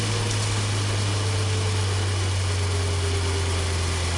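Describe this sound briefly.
Honda CB1000R's inline-four engine on the move as the bike slows off the expressway.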